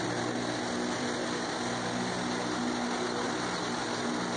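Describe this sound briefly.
A steady low mechanical hum over a constant noise haze, dipping briefly a couple of times.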